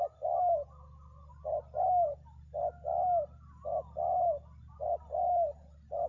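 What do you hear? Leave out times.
Spotted dove cooing.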